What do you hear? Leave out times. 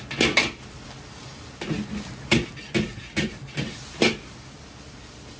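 Metal ladle clanking and scraping against a wok as fried rice is tossed and stirred, a rapid run of sharp clanks that thins out after a pause.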